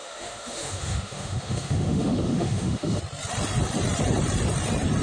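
Mahindra 575 DI tractor's four-cylinder diesel engine running under load while pulling a tine cultivator through the soil. It grows louder about half a second in and then holds steady.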